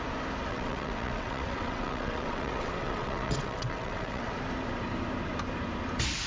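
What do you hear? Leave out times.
Volvo semi truck's diesel engine idling steadily.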